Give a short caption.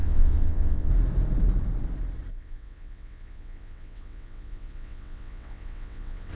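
Small van's engine running steadily at idle.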